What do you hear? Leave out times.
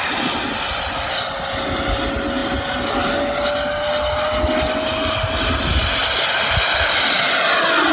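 Freewing Mirage 80 mm electric ducted-fan jet whining in flight; its 12-blade fan is driven by an inrunner motor.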